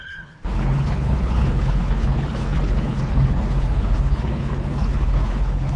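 Personal watercraft engine, the three-cylinder Rotax of a Sea-Doo GTX 170, running steadily at low speed with a low hum, under water and wind noise on the microphone. It cuts in abruptly just under half a second in after a quieter moment.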